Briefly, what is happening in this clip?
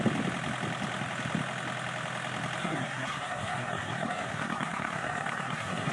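Compact tractor's diesel engine idling steadily while it powers a Bradco 3375 three-point backhoe's hydraulics.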